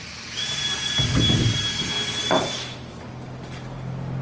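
A handheld power tool running with a steady high whine, which cuts off sharply about three seconds in. A dull knock comes partway through, and a low hum carries on after the tool stops.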